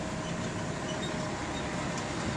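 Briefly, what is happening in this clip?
Fire engine's motor running steadily, a low rumble heard from inside the cab.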